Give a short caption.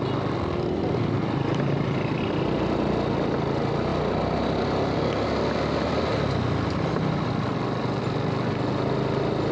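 A vehicle's engine running and its road noise, heard from on board as it drives along steadily; the engine's low note drifts up and down a little now and then.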